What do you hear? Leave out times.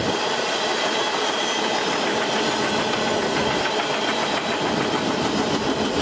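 A Kansas City Southern diesel locomotive leading a freight train goes by.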